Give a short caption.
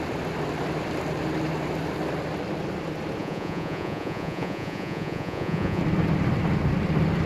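Heavy rain falling steadily.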